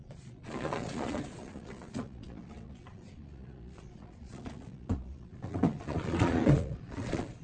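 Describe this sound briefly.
Household items and luggage being handled while packing: rustling and shifting with a few sharp knocks and clicks.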